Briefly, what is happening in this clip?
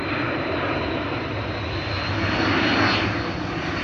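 Iberia Airbus A330 jet airliner on final approach with landing gear down, its engine noise growing steadily louder as it comes in low and passes overhead.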